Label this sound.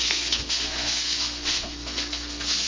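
cloth rubbing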